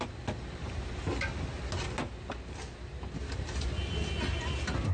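Steady low street-traffic hum under scattered sharp clicks and knocks of steel bowls and utensils being handled, with a heavier thump near the end.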